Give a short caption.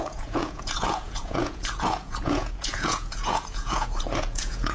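Close-miked biting and chewing of green powder-coated cubes.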